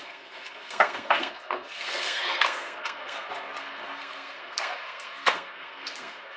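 A door being handled and people moving through a doorway: a quick run of three knocks about a second in, a brief rustle, and one more knock about five and a half seconds in.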